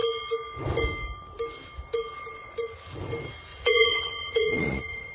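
Cowbell on a cow's neck clanking irregularly as the cow moves its head, about a dozen ringing strikes, the loudest about three and a half seconds in.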